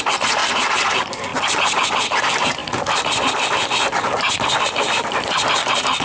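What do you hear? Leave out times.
A pen scribbling fast and hard on paper.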